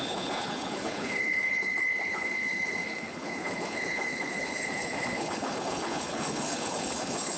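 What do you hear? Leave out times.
Norfolk Southern freight train rolling past, a steady noise of steel wheels on the rails.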